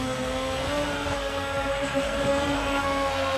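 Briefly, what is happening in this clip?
Rage Black Marlin radio-controlled speedboats, one with a brushed and one with a brushless electric motor, running in tight circles on the water. They make a steady high motor whine whose pitch steps up slightly a couple of times.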